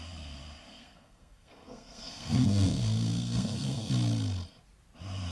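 A faint, low-pitched human vocal sound lasting about two seconds, starting a couple of seconds in, with a brief faint trace of it again near the end.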